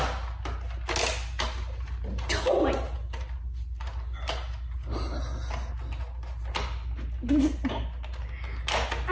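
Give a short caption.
Nerf Rival Roundhouse XX-1500 pump-action blaster being pumped and fired several times, each shot a sharp pop.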